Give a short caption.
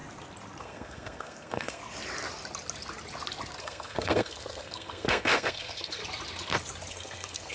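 Water trickling and dripping into a concrete fish pond.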